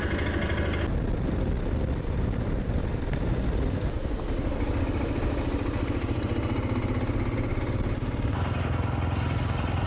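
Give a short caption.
Motorcycle engine running while the bike is ridden along a road.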